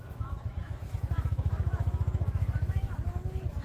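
A motorcycle engine running close by, growing louder toward the middle and easing off again near the end, with people talking over it.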